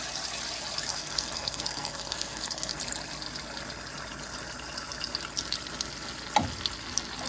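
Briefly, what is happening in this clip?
Teler pitha batter of flour and date-palm jaggery hitting hot canola oil: the oil starts sizzling suddenly and keeps up a steady frying sizzle with many small crackles.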